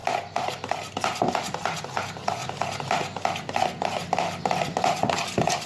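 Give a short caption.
A hand beating wet, sticky booza dough (yeast starter mixed into cooked flour dough) in a bowl.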